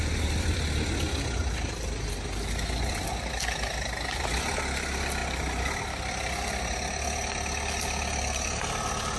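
A vehicle engine running steadily, a low even rumble.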